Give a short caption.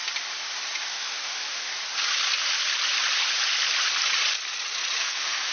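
Rushing water of a fast, rocky stream: a steady loud hiss that steps suddenly louder and quieter several times.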